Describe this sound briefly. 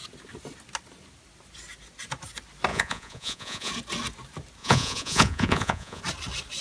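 Plastic instrument gauge cluster being worked loose from the dash by hand.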